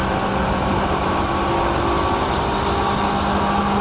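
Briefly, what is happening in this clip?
Tobu 9000 series electric commuter train running at speed, heard inside the passenger car: a loud, steady rumble of wheels and running gear with a steady traction-motor hum.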